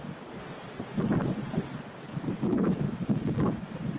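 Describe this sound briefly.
Wind buffeting the camera microphone.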